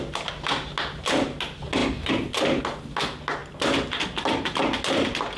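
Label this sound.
tapping on desk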